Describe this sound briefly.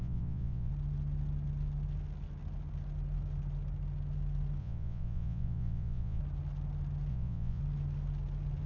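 Car engine droning steadily, heard inside the cabin while driving on a rain-soaked road, over a steady hiss of rain and wet tyres.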